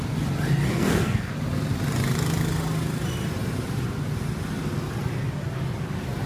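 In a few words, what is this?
traffic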